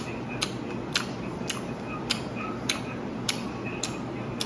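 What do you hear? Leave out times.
Close-up chewing.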